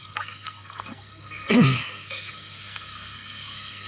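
Aerated water in a biofloc fish tank bubbling and churning steadily. A short human voice sound cuts in about two seconds in.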